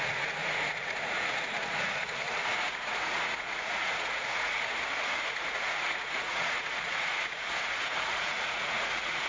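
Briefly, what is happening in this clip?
Model train running on the layout's track: a steady rolling hiss of small wheels on rails and motor.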